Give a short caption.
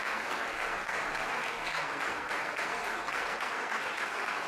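Audience applause.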